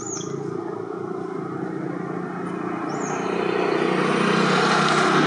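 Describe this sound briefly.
A motor vehicle passing by.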